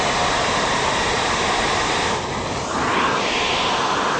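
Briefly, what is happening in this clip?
Gas and crude-oil vapour jetting under pressure from a leaking buried oil pipeline through a crater in the ground.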